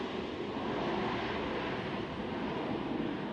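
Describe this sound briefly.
Boeing 737 jet airliner at take-off thrust: a loud, steady jet roar with a whine in it through the take-off roll and lift-off.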